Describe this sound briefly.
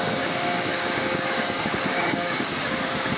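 A 3040T desktop CNC router's spindle running at about 10,000 rpm, with a 90° engraving bit cutting a vector pattern into an aluminium panel.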